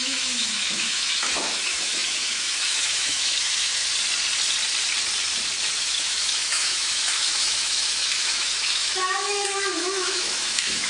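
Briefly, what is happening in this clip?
Meat, potatoes and tomatoes sizzling steadily as they fry in a non-stick pan, with a few light knocks of a fork against the pan now and then.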